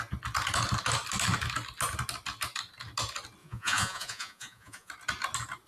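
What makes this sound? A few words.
keyboard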